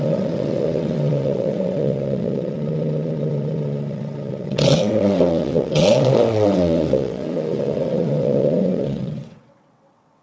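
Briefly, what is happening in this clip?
Citroën Saxo 1.4 8v four-cylinder petrol engine heard at the tailpipe of its Sportex exhaust, starting up after a year standing and catching almost at once. It idles and is revved in short blips several times.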